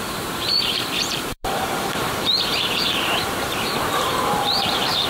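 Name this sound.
bird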